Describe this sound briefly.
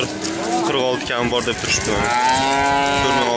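A calf mooing.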